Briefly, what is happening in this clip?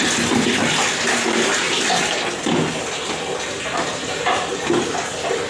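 Motorcycle body panels being handled and fitted: scattered plastic clicks and knocks over an even hiss.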